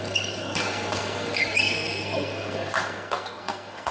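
Badminton rally: sharp racket strikes on the shuttlecock and short high squeaks of rubber court shoes on the floor, one squeak sliding upward, ringing in a large hall. From about three seconds in, a regular run of light, sharp taps, two or three a second.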